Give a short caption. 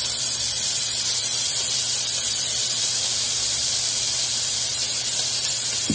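Marinated Korean beef short ribs sizzling on a hot electric grill plate.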